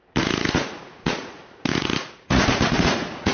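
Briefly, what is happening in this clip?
Fireworks exploding.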